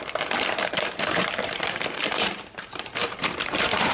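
Clear plastic bag crinkling and rustling as a cable modem is worked out of it: dense, irregular crackling, with one sharper click about two and a half seconds in.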